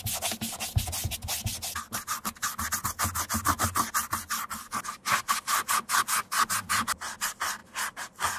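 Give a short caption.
Cotton ball on a stick scrubbing dye remover into a black leather shoe to strip the old finish, in brisk back-and-forth rubbing strokes.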